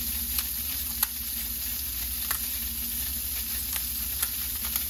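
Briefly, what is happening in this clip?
Kitchen tap water running steadily into a stainless steel sink over a low steady hum.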